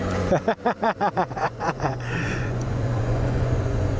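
Honda NC700X parallel-twin engine running at riding speed with wind rush, heard from a helmet camera. Over it, in the first half, comes a quick run of short rising-and-falling vocal bursts from the rider. In the second half the engine hum settles and grows slightly louder.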